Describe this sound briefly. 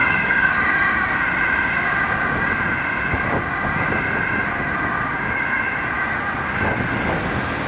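Dutch ambulance two-tone sirens wailing, stepping back and forth between a high and a low note.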